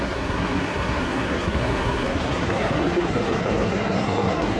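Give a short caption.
Waterfalls rushing: a steady, dense noise of falling water splashing into pools.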